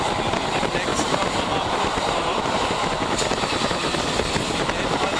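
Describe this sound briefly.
Wind buffeting the microphone over the rolling rumble of a long container freight train passing below.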